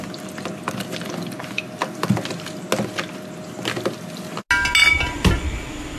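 Hands squeezing and mixing raw meat pieces in a plastic tub, with small wet clicks and taps. About four and a half seconds in, a loud ringing clink of kitchenware.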